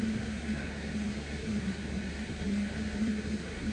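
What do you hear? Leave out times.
A steady low mechanical hum with a slowly wavering drone under it, over a faint noise.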